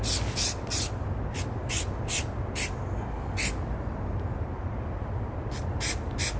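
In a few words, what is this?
spray paint can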